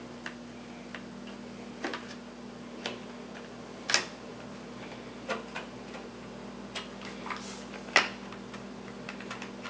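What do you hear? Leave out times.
Irregular light clicks and taps of small metal parts and a screwdriver being handled while a graphics card's stock cooler is taken off.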